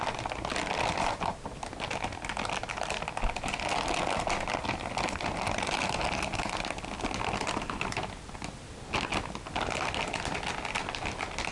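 Metallic anti-static bag crinkling and rustling as a graphics card is handled and unwrapped from it, with a brief lull a little past two-thirds through.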